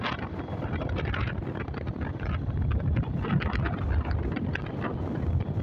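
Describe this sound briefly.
Wind buffeting the microphone of a phone carried on a moving motorcycle, a steady rushing noise with gusty swells, with the motorcycle's running and road noise underneath.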